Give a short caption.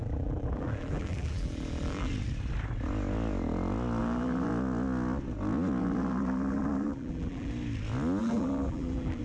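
KTM motocross bike engine being ridden hard, heard from a helmet-mounted camera.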